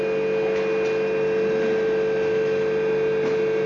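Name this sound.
electrical hum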